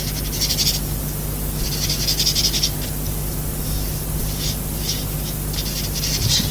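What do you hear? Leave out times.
Soft, scratchy swish of a wet watercolour paintbrush worked round in small circles on card, coming and going in short stretches over a faint steady low hum.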